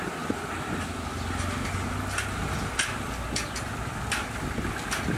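Crawler bulldozer's diesel engine running steadily under load as it pushes soil, with sharp knocks now and then.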